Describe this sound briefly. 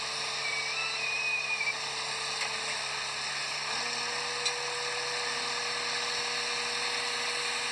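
HFW water-well drilling rig running steadily as it drills, a loud, even machine noise with a strong hiss over a constant hum.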